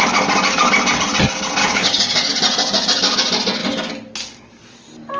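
A fret saw cutting through a wooden popsicle stick in quick, even back-and-forth strokes, stopping about four seconds in.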